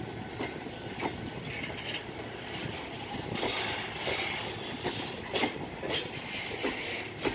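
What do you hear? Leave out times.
Long container freight train of Koki flatcars passing close by: a steady rumble with wheels clacking irregularly over the rail joints.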